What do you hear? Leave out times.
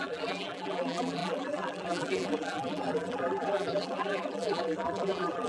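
Crowd of spectators chattering, many voices overlapping at once, a steady hubbub.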